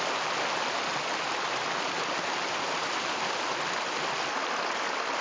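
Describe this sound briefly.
Rocky stream rushing over small cascades: a steady, even rush of water.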